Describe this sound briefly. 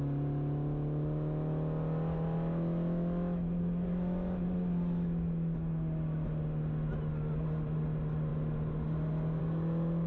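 Peugeot 106 Quicksilver's four-cylinder engine heard from inside the cabin, running hard under load with its pitch slowly climbing.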